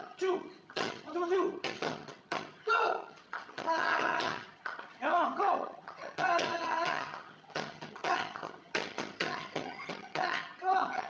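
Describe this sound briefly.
Boxing gloves smacking focus mitts in irregular single punches and quick two- and three-punch combinations, with voices talking between the strikes.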